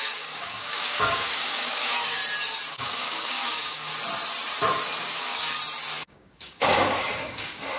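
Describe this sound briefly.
Angle grinder working on square steel tubing, a high whine over a harsh grinding noise whose loudness rises and falls as the wheel bears on the metal.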